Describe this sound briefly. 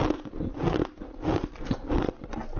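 Close-miked biting and chewing of a block of crunchy frozen purple ice.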